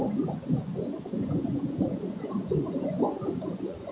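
Shallow stream water running and gurgling over rock ledges, a continuous, uneven low churning.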